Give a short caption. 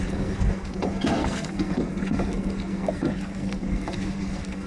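Small aluminium fishing boat on choppy water: irregular sharp knocks of waves slapping the hull over wind rumble on the microphone, with a steady low hum from the bow-mounted electric trolling motor.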